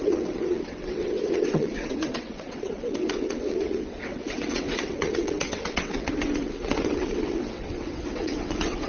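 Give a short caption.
A flock of domestic tumbler pigeons cooing together, a continuous low overlapping burble.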